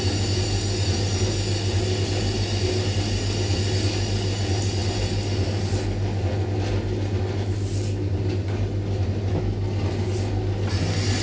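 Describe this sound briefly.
A steady machine hum with a constant low drone and an even hiss above it.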